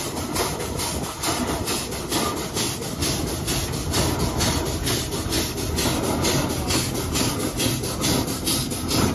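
Steam traction engine driving slowly, its exhaust chuffing in a rapid, even rhythm.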